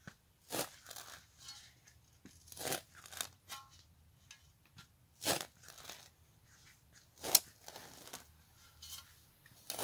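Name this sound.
spade digging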